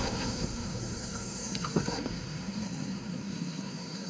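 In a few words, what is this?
canoe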